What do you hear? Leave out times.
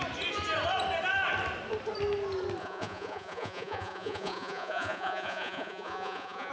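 A futsal ball being kicked and bouncing on a wooden sports-hall floor in sharp knocks, with short shoe squeaks and players and spectators shouting, all echoing in the hall.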